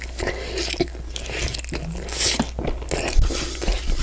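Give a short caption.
Close-miked chewing and biting of pepperoni pizza and crust: irregular crunches and sharp clicks between stretches of chewing.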